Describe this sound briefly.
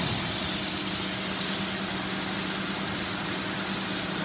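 GOLDFIST automatic carpet washing machine running: a steady electric motor hum under the hiss of water jets spraying onto the rotating brushes and the rug.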